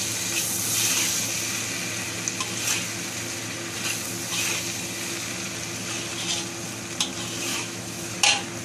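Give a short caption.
Fried rice sizzling in a wok while it is stirred and tossed with a spatula, the spatula scraping against the wok with repeated short scrapes and clinks.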